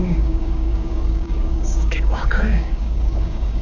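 A faint, whispery voice calling from another room, "hey, come here… come here, I told you, come here", over a steady low hum. The man recording takes the voice for his own.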